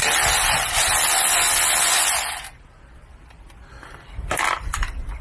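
Socket ratchet clicking rapidly for about two and a half seconds as it turns the centre screw of a motorcycle swing arm pivot plate, stopping abruptly. A couple of light metallic clinks follow about four seconds in.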